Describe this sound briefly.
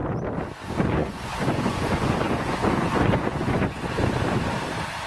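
Small narrow-gauge diesel locomotive running as it hauls a wagon, heard through heavy wind buffeting on the microphone.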